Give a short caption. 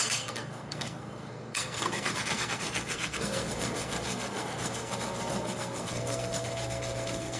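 Fresh peeled ginger root grated on a flat stainless-steel hand grater, faint.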